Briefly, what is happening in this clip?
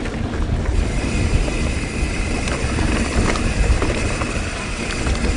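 Mountain bike riding a dry dirt singletrack: tyres rolling and the bike rattling over the ground, with wind rushing over the microphone.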